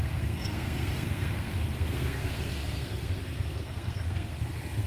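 Steady low rumble of a motor vehicle on the move, most likely a motorbike ridden through traffic.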